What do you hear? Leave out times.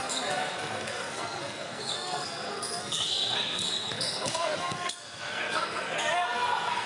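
Basketball game in a large gym: sneakers squeaking on the hardwood floor and a basketball bouncing, under players' and spectators' shouts that echo around the hall.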